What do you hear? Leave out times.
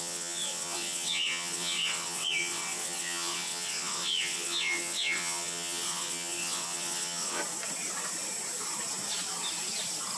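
Rose-ringed parakeet giving short, sharp calls that slide down in pitch.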